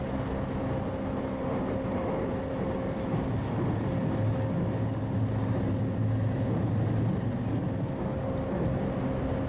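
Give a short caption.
Running sound of a JR East E235 series 1000-subseries electric train with Mitsubishi SiC-VVVF traction equipment: a steady rumble of wheels on rail with a whine held at one pitch, as the train runs at a constant speed.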